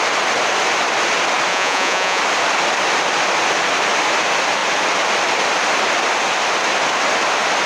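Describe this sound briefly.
Heavy rain falling on a 6-metre-wide, 80-micron UV plastic greenhouse roof, heard from inside the greenhouse as a dense, steady hiss.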